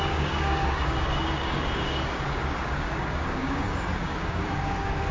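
Steady city traffic noise with a low vehicle rumble, cutting in suddenly just after the start.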